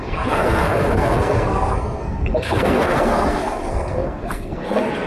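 Small waves washing and splashing against a rock groyne, in about three long surges.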